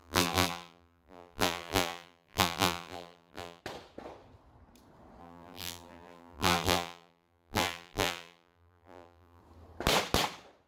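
Pistol shots fired rapidly during an IPSC stage, mostly in quick pairs (double taps) with short pauses between them as the shooter moves from target to target.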